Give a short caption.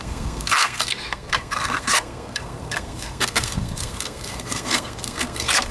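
Metal rod prying and scraping at the cut seam of a sheet-steel scooter muffler.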